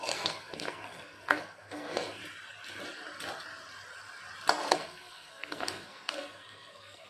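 Whole small crabs being stir-fried in a wok: hard shells and utensil clattering against the pan in sharp knocks, the loudest two close together about four and a half seconds in, over a faint frying sizzle.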